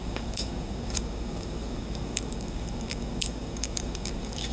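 Plastic parts of a Yolopark Optimus Primal model kit clicking and snapping as it is assembled: a dozen or so short, sharp, irregular clicks, the loudest about half a second in.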